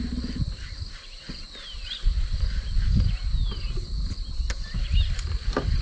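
Dawn bush ambience over water: a steady high insect drone with a bird's descending whistled call repeated three times, about a second apart. A low rumble comes in about two seconds in, and there are a few sharp clicks near the end.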